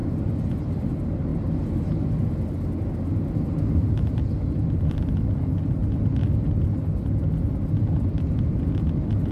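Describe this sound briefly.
Steady low rumble of a car driving on a rain-wet road, heard from inside the cabin.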